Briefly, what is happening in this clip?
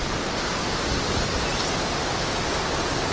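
Wind blowing across the microphone outdoors: a steady rushing hiss with an uneven rumbling low end.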